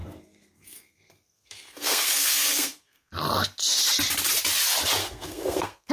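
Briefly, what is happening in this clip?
A finished diamond painting being handled and drawn out of its storage box.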